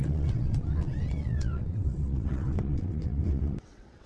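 Steady low rumble of an airliner's engines and airflow heard inside the passenger cabin, with faint voices over it. It cuts off abruptly near the end.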